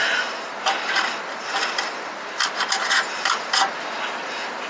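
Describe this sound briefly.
A few light metallic clicks, spaced apart, as washers and nuts are handled and threaded onto the threaded rods of a battery hold-down lock.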